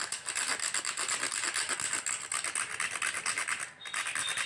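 Rapid, rhythmic rasping strokes, about six a second, of a spice being grated by hand for tea; they stop about four seconds in.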